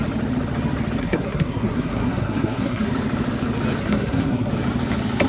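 Miniature railway train running steadily, its engine giving an even drone, with a few light clicks from the ride.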